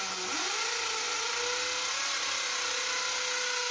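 Electric power drill boring into a wall through a TV wall bracket's mounting hole. The motor spins up about half a second in, then runs steadily at full speed.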